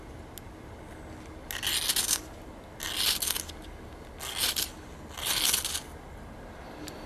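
Ferrocerium rod struck four times with a scraper, each stroke a short hissing scrape, throwing sparks to light tinder for a campfire.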